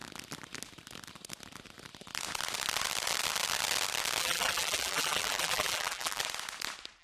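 Crystal Geyser fountain firework spraying sparks: light scattered crackles at first, then about two and a half seconds in it flares into a loud, dense crackling hiss that lasts about four seconds before dying out, with a few last pops near the end.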